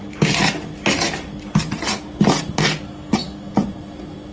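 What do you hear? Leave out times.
Metal spoon stirring flour and dry ingredients in a plastic mixing bowl.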